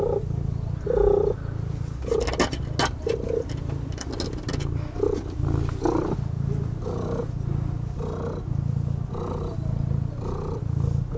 Pirovac, Ulica Augusta Cesarca, Kroatien - Purring cat
The neighbours tomcat purring, scratching on a wooden door, some birds, a car passing by, neighbours cleaning their terrasse